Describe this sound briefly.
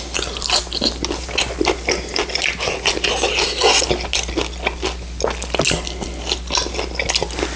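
Close-miked chewing and crunching of crispy fried chicken wings, many irregular crisp crunches and wet mouth clicks one after another, over a steady low hum.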